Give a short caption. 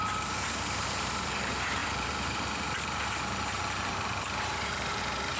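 Small gasoline engine of a power screed running fast and steady, over a background of general machinery noise.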